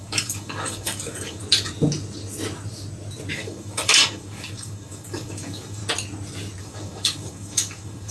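A spoon and plates clinking and knocking on a dining table in scattered short clicks, with one much louder clink about three and a half seconds in.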